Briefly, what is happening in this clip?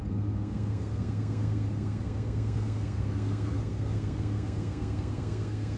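Malibu Monsoon 575 supercharged 6.2 L V8 inboard engine pulling the boat up to wakesurf speed.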